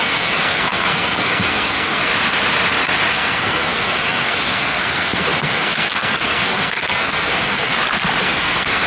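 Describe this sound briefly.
Light clicks and knocks of small lantern parts being handled and packed into a hard carrying case, scattered over a steady hiss.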